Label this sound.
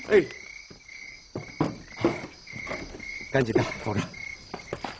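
cricket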